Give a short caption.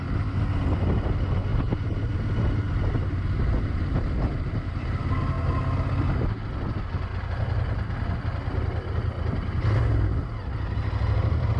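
Royal Enfield Interceptor 650's parallel-twin engine running under way, heard from the rider's seat.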